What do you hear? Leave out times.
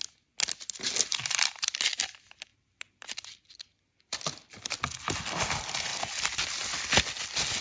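Clear plastic packaging sleeves crinkling and rustling as they are handled, in stretches broken by short silences.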